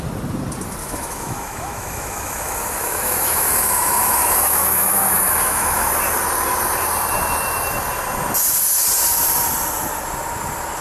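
Diesel city buses, among them a high-floor articulated New Flyer D60HF, passing and pulling away. Their engines run under a steady whine, with a short burst of air hiss about eight and a half seconds in.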